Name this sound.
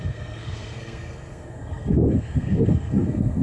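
rumble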